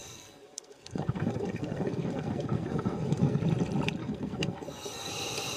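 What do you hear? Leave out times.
Scuba diver breathing through a regulator underwater.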